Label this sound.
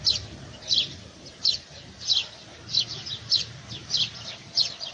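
bird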